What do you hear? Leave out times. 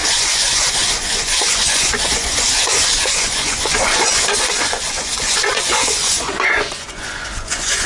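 Paper towel rubbing cooking oil around a non-stick frying pan.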